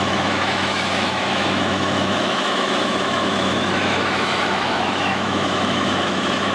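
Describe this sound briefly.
Truck-mounted borewell drilling rig running steadily as it bores: a loud, constant engine drone under a dense hiss and rattle, with rock cuttings being blown out around the drill pipe.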